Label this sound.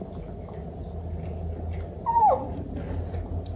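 monkey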